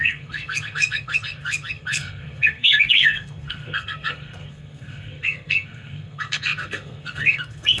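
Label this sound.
bulbul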